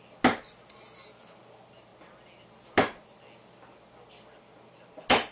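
Three throwing knives striking a wooden 2x4 target, one sharp hit about every two and a half seconds. Just after the first hit comes a brief metallic clatter as it strikes the knives already stuck in the cluster.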